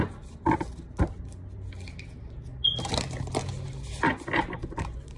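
Tarot cards handled and laid down on a cloth-covered table: a few sharp, irregular taps and slaps of the cards.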